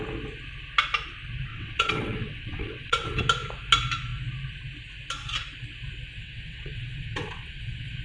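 Metal spoon scraping and knocking against a blender jar, a series of sharp clinks that ring briefly, as peach puree is scraped out into a pan. Underneath, a pan of sugar syrup simmers with a steady faint bubbling hiss.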